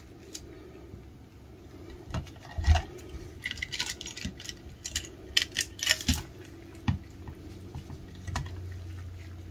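Scattered sharp clicks, taps and rustles of a plastic tub and its snap-on lid being handled with nitrile-gloved hands, busiest through the middle of the stretch, the loudest knock about three seconds in.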